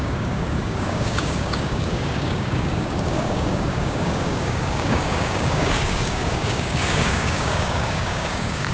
三貂角, New Taipei City - Sound of the waves
Sound of the waves
Zoom H6 XY mic+ Rode NT4
New Taipei City, Taiwan, 21 July 2014, ~14:00